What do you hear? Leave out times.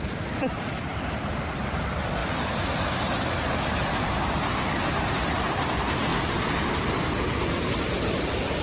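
Mountain creek rushing and cascading over rocks into the lake, a loud steady whitewater roar.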